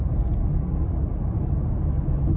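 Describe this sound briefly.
Steady low rumble of road and engine noise inside the cabin of a Ford Edge ST with its 2.7-litre twin-turbo V6, cruising.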